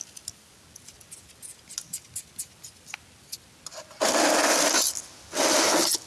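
Fine steel millings trickling onto cardboard over a strong magnet, giving faint scattered ticks, then two bursts of scraping rustle about four and five and a half seconds in.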